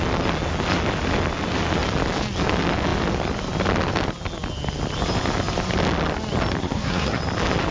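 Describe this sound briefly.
Multirotor drone's motors and propellers humming steadily, heard from its own onboard camera, with the pitch shifting a little as it manoeuvres. Wind buffets the microphone.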